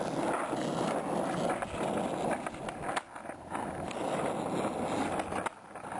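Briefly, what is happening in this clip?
Skateboard wheels rolling with a steady rumble, broken by a few sharp clacks of the board.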